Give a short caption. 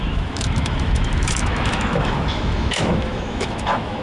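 Fishing gear being unloaded from the back of a pickup truck: rods and tackle clattering and clicking.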